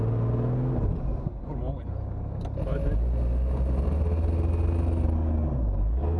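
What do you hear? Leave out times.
Turbocharged Nissan Patrol GQ's TB42 straight-six engine revving up and down under load as the truck is winched and driven up a steep bank.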